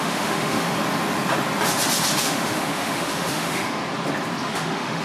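Steady background hum and hiss of a street-food stall, with a short run of sharp clicks and clatter about one and a half seconds in.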